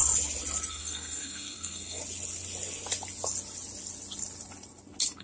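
A plastic fidget spinner whirring on its ball bearing after a flick, loudest at first and fading steadily as it spins down over about five seconds. A sharp click comes near the end.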